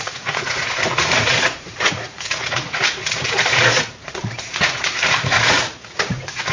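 Paper from old book pages being torn and crumpled by hand, irregular bursts of crackling rustle.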